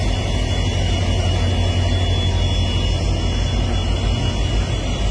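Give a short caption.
Diesel locomotive engine rumbling steadily as it hauls a train of tank wagons past at close range.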